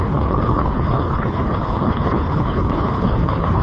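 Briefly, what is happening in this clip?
BMW F850GS motorcycle being ridden at a steady speed: the parallel-twin engine running evenly under road and wind rush, with no change in pace.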